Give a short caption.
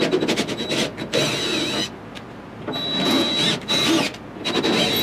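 Electric drill drilling out a snapped sun-visor screw in a steel windshield frame.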